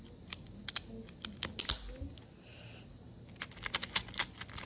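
Plastic clicks and clacks of an X-Man Tornado V3 speedcube being handled: a few scattered clicks, then a quick run of clacking layer turns from about three and a half seconds in.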